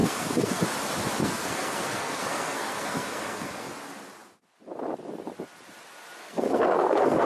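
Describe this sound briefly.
Wind buffeting the camera microphone in irregular gusts over a steady outdoor hiss.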